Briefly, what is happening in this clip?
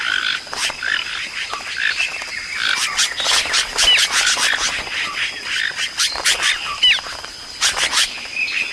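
Caciques giving harsh, rapid alarm calls in repeated flurries, mixed with short higher notes: agitated birds mobbing a toco toucan that is raiding their hanging nests.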